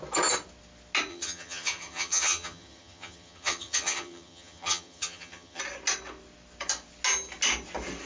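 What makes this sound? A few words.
rifling attachment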